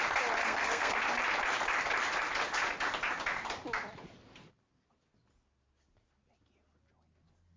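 A small audience applauding by hand, a dense patter of many claps that thins out about three and a half seconds in and then stops abruptly, leaving near silence.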